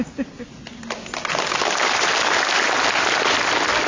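Audience clapping, starting about a second in and quickly building to full, steady applause.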